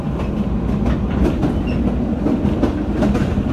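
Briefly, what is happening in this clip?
Running noise of a Toyama Chihō Railway electric train heard from inside the car: a steady low rumble of wheels on rail with a constant hum, broken by scattered clicks of the wheels over rail joints.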